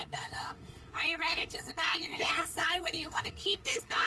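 Girls' voices talking excitedly, over a faint steady low hum.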